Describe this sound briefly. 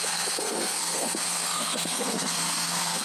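Porsche 911 Black Edition's flat-six engine idling steadily during warm-up after a cold start, with light footsteps on paving stones.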